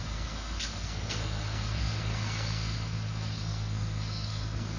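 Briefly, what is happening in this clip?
City bus engine idling steadily, heard from inside at the front.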